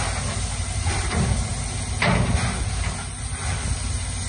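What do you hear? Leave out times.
JNR Class C11 2-6-4 tank steam locomotive standing in steam, with a steady hiss and scattered light knocks.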